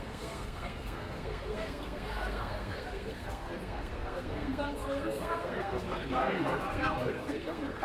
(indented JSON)
{
  "title": "Altstadt, Bremen, Deutschland - bremen, unter lieben frauen kirchhof, flower market",
  "date": "2012-06-13 14:45:00",
  "description": "At the small old cobble stone square during the regualar flower market. The sound of steps and conversations with the traders under small tents.\nsoundmap d - social ambiences and topographic field recordings",
  "latitude": "53.08",
  "longitude": "8.81",
  "altitude": "20",
  "timezone": "Europe/Berlin"
}